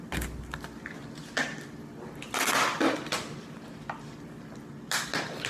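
Clear plastic crinkling and crackling as it is handled, in short irregular bursts; the loudest run comes about two and a half seconds in.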